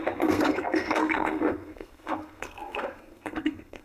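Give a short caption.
Close-up chewing of buckwheat and liver cutlets.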